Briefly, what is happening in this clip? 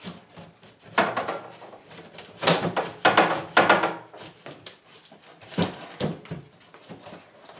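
A wooden lower kitchen cabinet being pulled and worked loose from its place: a series of scrapes and knocks.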